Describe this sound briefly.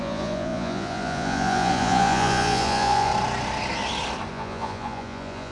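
Go-kart engine revving as a kart accelerates along the track.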